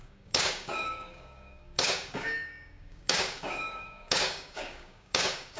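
Airsoft pistol firing a string of about six single sharp shots, roughly one a second. Several shots are followed by a brief ringing tone.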